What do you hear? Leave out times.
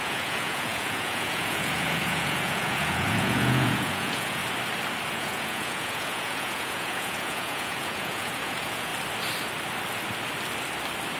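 Heavy rain pouring steadily on pavement and trees, swelling a little at times.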